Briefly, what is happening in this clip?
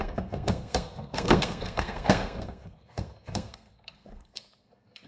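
Enel X JuiceBox 40 EV charger's housing knocking and scraping against its metal wall-mount bracket as it is worked down onto the bracket: a run of clunks and rubbing, a short lull.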